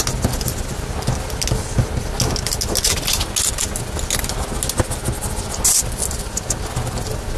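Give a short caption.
Plastic bone folder scraping and rubbing over clear tape and paper in short, irregular strokes, with paper rustling.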